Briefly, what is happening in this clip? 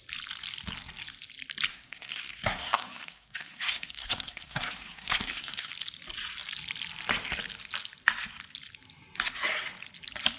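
Wooden chopsticks mixing thick ganjjajang noodles through black bean sauce in a plastic takeout bowl.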